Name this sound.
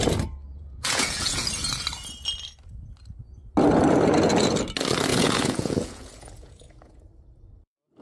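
glass bottle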